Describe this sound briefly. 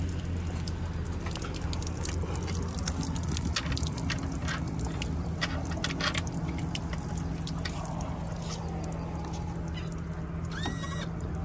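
An engine idling with a steady low hum, with water splashing and dripping onto pavement from the boat's drain hole and outboard.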